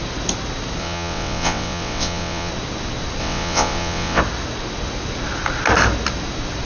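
Scattered clicks of a computer mouse and keyboard: about six single clicks, then a louder quick cluster near the end, over a steady hiss.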